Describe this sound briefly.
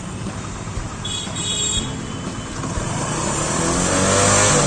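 Motorcycle engine idling.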